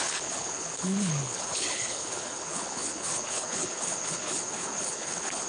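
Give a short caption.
Insects trilling.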